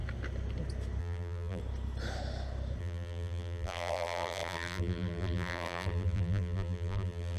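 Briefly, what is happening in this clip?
A loose wheel and tire handled on a concrete driveway and set against a car's tire.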